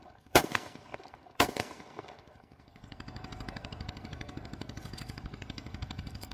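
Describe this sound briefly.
9mm Glock 17 pistol firing four loud shots in the open.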